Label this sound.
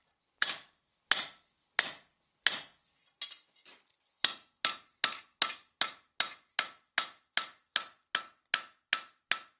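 hammer on anvil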